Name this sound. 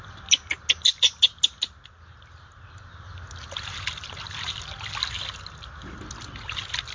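water splashing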